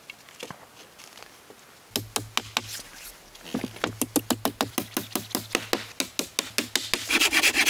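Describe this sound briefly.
Hammer driving nails into pallet-wood framing in runs of quick, evenly spaced blows.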